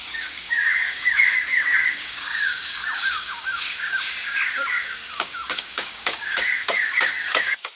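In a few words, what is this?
insects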